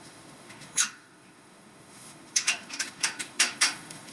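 Steel wrenches clinking against a bolt, nut and Unistrut steel channel as the bolt is tightened down: one sharp clink about a second in, then a run of about eight quicker, irregular clinks in the second half.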